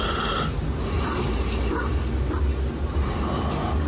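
A fountain pen's medium nib scratching faintly on paper in short downstrokes, pressed hard to test for flex; the nib gives no line variation.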